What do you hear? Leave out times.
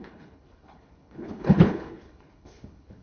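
Hard plastic knocks and clatter as the motor head of a Karcher SE 5.100 washing vacuum is handled and set down onto its yellow tank.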